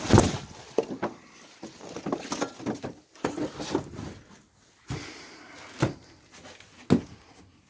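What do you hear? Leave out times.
Footsteps and knocks on old, weak wooden floorboards: irregular thumps and clunks.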